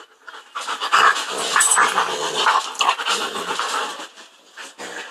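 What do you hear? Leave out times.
Large dog panting close to the microphone in bouts of quick, hissing breaths.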